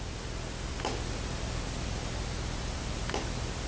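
Phottix Mitros speedlight fired twice at half power: two short sharp clicks a little over two seconds apart, the gap being the flash's recycle time, over faint room tone.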